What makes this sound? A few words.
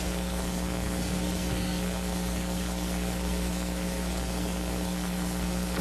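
mains hum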